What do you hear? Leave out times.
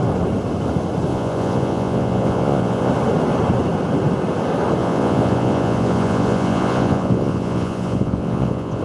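Shorebreak waves breaking close by and their foam washing up a sandy beach.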